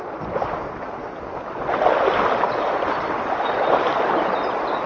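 River water rushing over shallow riffles, a steady rush that grows louder about two seconds in.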